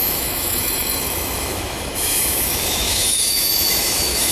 In mittlerer Höhe, auf dem denkmalgeschützten, heute aber stillgelegten und zum Spazierweg umgenutzten Bahnviadukt, kündigt sich der auf nächsthöhere Ebene vorbeifahrende Zug bereits von Ferne an: zuerst ein Grollen, dann ein Sirren, schliesslich sein ganzes Gewicht, das alles andere verdrängt. Obwohl der Ort beinahe menschenleer ist, projiziert sich allerlei Menschliches über die gegenüberliegende, nun funktionslos gewordene Brandschutzwand eines Wohnblocks zu dem erhabenen Ort.
Art and the City: Hans Josephsohn (Grosse Liegende, 1995-2001)
Zürich District, Switzerland